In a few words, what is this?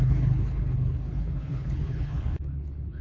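cutlery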